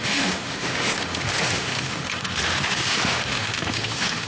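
Plastic crisp packet crinkling and rustling in a toddler's hands, in quick irregular crackles.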